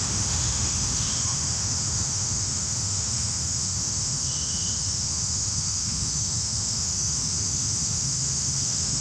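A steady, high-pitched drone of forest insects, over a low background rumble, with a short faint chirp about halfway through.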